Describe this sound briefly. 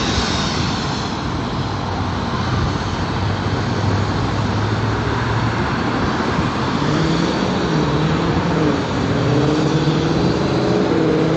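A helicopter running on the ground with its rotors turning, waiting to lift off: a steady engine-and-rotor noise mixed with passing street traffic.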